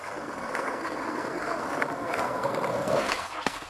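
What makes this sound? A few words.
skateboard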